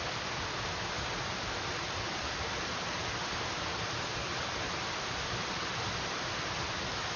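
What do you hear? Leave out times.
Waterfall rushing.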